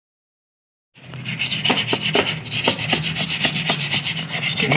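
Silence for about a second, then a toothbrush scrubbing the fins of a graphics card's aluminium heatsink: quick bristly strokes, about five a second. A short low hum comes near the end.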